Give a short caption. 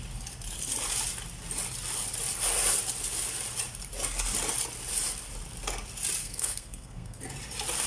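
Plastic bags and foil wrapping crinkling and rustling in irregular bursts as food is unwrapped by hand.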